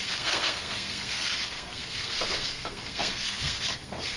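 Paint roller loaded with sealer rolling back and forth over a cinder block wall: a soft rubbing hiss that swells with each stroke, about once a second.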